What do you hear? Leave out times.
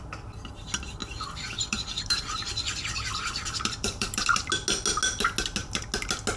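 A kitchen knife taps through yellow pickled radish onto a wooden cutting board in light clicks.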